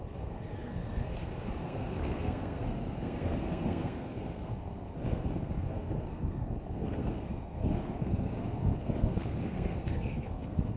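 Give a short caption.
Airflow buffeting the camera microphone during a tandem paraglider flight.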